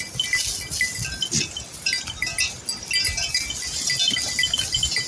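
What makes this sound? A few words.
tinkling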